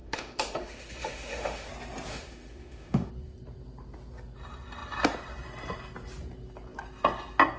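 Dishes knocking and clinking on a granite kitchen countertop: a few scattered sharp knocks, the loudest two close together near the end, with some rustling handling noise early on.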